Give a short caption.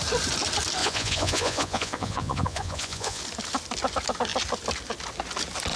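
A flock of domestic hens clucking, many short calls overlapping as they come out of the coop and move about.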